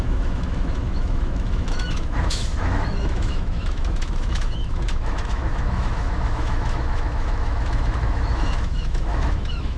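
Mitsubishi Fuso truck's twin-turbo 8DC9 V8 diesel engine running steadily under load, hauling about 30 tons of cement, heard from inside the cab. A few short knocks and rattles sound over the drone.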